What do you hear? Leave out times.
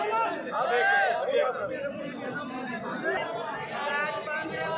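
A crowd of men talking and calling out at once, with several voices overlapping in a steady chatter.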